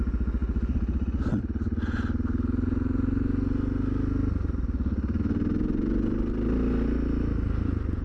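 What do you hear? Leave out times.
Suzuki DR650's single-cylinder four-stroke engine breathing through an aftermarket FMF pipe and silencer, running under way on the dirt.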